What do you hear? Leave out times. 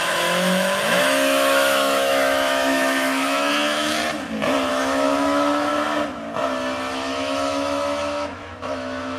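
Drag race car engine at full throttle.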